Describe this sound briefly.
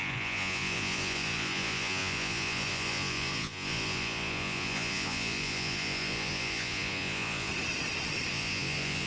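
Steel hand tools clinking and scraping on a pellet mill roller shell and its bearing as the roller assembly is taken apart.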